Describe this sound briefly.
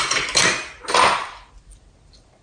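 Hands squishing and folding slime mixed with foam beads, giving a series of wet clicks, crackles and squelches with short quiet gaps between.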